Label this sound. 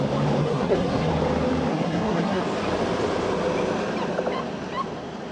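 waves and train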